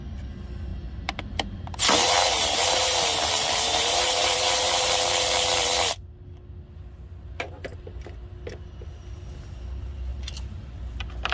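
Cordless power tool spinning a socket on an extension for about four seconds to run out the 8 mm bolt holding an ignition coil, its motor whine holding one steady pitch and cutting off suddenly. Light clicks and knocks of parts being handled follow.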